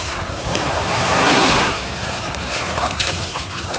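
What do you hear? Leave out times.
Small waves on a calm sea lapping and washing up onto a sandy beach. The wash swells and fades several times.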